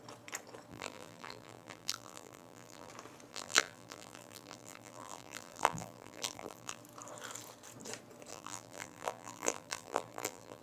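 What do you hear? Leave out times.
Close-miked biting and chewing of spicy-glazed Kyochon Red Combo fried chicken drumsticks: a dense, irregular run of crisp crunches and crackles from the coating, with softer chewing between bites.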